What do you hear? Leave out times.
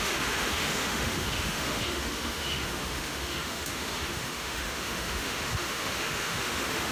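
Thick jackfruit and glutinous rice mixture simmering in a wide pan, bubbling over a steady background hiss.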